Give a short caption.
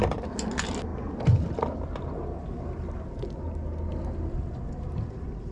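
Boat's twin Mercury Verado V8 outboards idling as a steady low hum, with a few sharp knocks.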